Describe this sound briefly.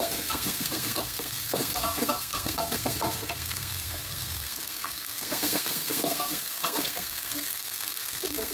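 Green chili spice paste sizzling in hot oil in a metal wok, fried until fragrant, while a metal spatula scrapes and clinks against the pan as it is stirred.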